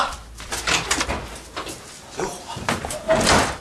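A house door being opened, its handle and latch clicking, with a man's brief spoken words.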